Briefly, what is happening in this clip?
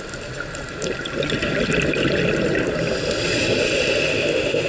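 Scuba diver breathing through a regulator underwater.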